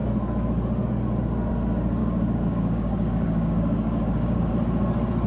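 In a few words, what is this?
backhoe loader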